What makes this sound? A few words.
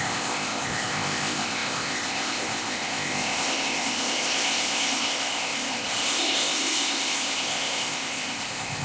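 blender motor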